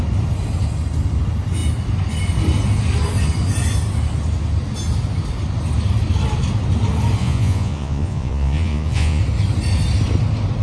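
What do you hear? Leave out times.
CSX double-stack intermodal container cars rolling past: a steady low rumble of steel wheels on rail.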